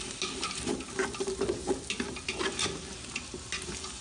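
Wooden spoon stirring sliced onions frying in hot oil in a large metal pot: irregular scrapes and clicks of the spoon against the pot over a steady sizzle.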